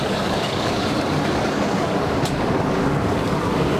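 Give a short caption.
Roadside traffic noise: vehicle engines running and passing in a steady wash.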